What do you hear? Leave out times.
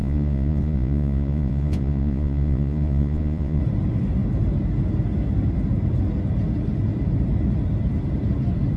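Steady cabin noise inside a Boeing 737-800 descending on approach: a deep rumble of airflow and its CFM56-7B jet engines.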